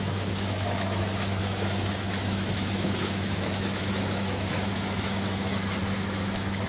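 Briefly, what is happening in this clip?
OO gauge model trains running on the layout.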